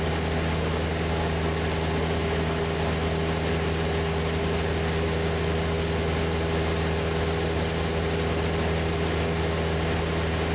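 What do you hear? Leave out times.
Cessna 172's piston engine and propeller running steadily in flight, heard inside the cabin from the back seat as a loud, even drone.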